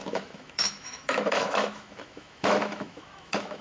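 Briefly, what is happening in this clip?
Empty bottles and cans being gathered and dropped into a plastic crate: some twenty separate clinks and clatters at irregular intervals.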